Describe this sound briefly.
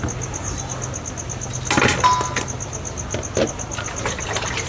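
Water and ice sloshing and splashing in a steel bowl in several bursts as mud crabs are washed by hand.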